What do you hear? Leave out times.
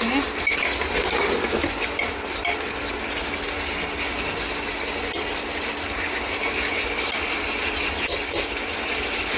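Mutton sizzling as it fries in oil in a pot, being cooked down until the oil separates.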